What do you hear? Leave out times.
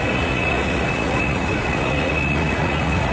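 Busy city street traffic on a wet road.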